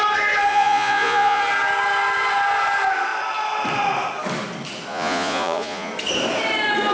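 A long drawn-out shout held on one pitch for about three and a half seconds, then rougher shouting and a second shorter, wavering yell near the end.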